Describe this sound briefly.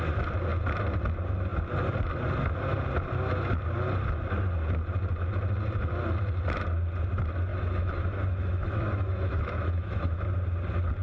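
Ford V8 of a cracker box race boat running hard at speed, a loud steady drone heard right beside the engine, with water and wind noise over it.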